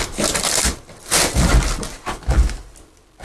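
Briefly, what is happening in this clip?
Plastic shrink wrap being torn off a cardboard trading-card hobby box: crinkling, tearing plastic in a run of short rips.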